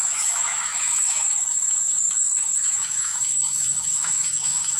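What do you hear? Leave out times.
Insects droning: one steady, high-pitched tone, with faint scattered rustles beneath.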